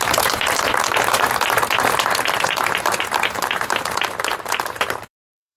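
A group of people applauding, with individual hand claps coming thick and fast for about five seconds. The applause cuts off suddenly near the end.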